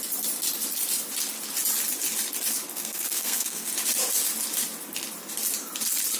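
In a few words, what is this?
screws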